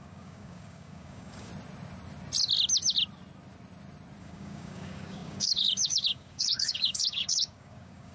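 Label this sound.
canary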